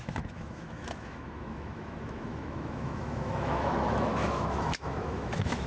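Handling noise as a click-type torque wrench is set: a few light clicks near the start, then a scratchy rustle that swells and stops abruptly with a click about five seconds in.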